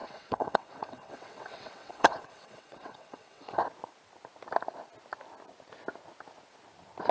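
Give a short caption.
A hiker's footsteps on a rocky mountain trail: boots scuffing and clicking on stone at an irregular walking pace.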